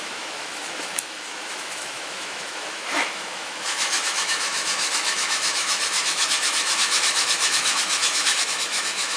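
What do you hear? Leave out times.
The steel blade of a freshly quenched homemade hook tool being rubbed by hand with an abrasive, in quick, even back-and-forth scratchy strokes that clean the quench scale off the steel.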